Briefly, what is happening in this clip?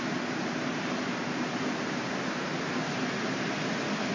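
Montreal MR-63 rubber-tyred metro train pulling out along the platform: a steady, loud rush of running noise.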